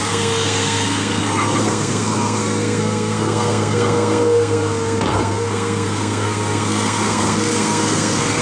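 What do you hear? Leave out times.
Diesel engine of a CAT 307-based amphibious excavator running steadily under working load as its long-reach arm digs mud from a canal. A whining tone rises in level several times as the machine works, with a few faint knocks.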